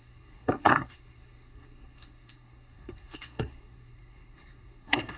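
Plastic one-handed bar clamps being handled and tightened on a glue-up: a few sharp clicks and knocks, the loudest about a second in, over a steady low hum.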